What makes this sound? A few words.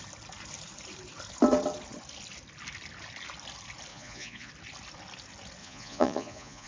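running water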